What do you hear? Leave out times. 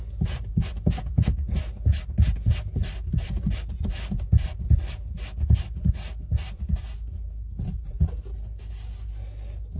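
Plastic P-trap slip nut being hand-threaded and tightened onto a sink drain tailpiece: rapid clicking and scraping of plastic threads and fittings, thinning out to occasional rubbing.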